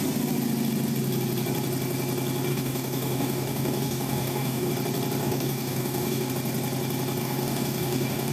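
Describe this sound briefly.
A 2018 Harley-Davidson Road King Special's V-twin engine running loud through its aftermarket exhaust.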